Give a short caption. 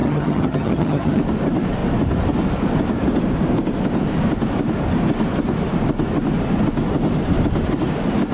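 Karakoram Express passenger train passing close at high speed: a loud, steady rumble of wheels on rail with a rapid clatter over the joints.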